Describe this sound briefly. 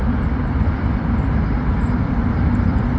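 Distant motor traffic: a low, steady rumble.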